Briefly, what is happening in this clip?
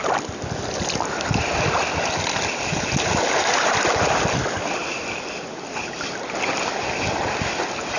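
Wind and water noise rising and falling in gusts, with scattered small clicks from the spinning reel and rod being handled during a cast-and-retrieve.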